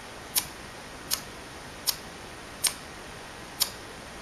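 A series of five sharp, high-pitched clicks, about one every three-quarters of a second, over faint room hiss.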